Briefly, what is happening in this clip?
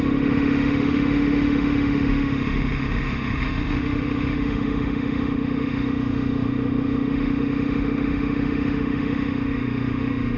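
Motorcycle engine running steadily at cruising speed, with wind and road noise.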